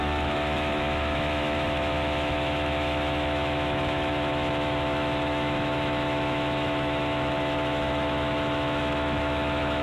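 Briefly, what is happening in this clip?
Outboard motor pushing a boat at steady throttle.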